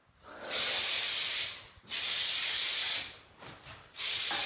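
Aerosol hairspray can sprayed in three hissing blasts of about a second each, with short gaps between.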